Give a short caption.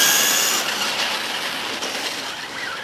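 Brushless electric motor of a Traxxas Stampede RC truck whining as the truck speeds up and slows in repeated runs, the pitch rising and falling with the throttle. Four loud passes stand out, with quicker on-off throttle blips between them.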